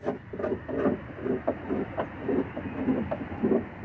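Irregular scraping and knocking strokes, a couple a second, as droppings and bedding are scraped out of a wooden chicken coop's perches and nesting box.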